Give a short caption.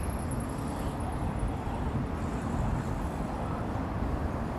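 FedEx Boeing 767-300F's twin turbofan engines at climb thrust just after takeoff.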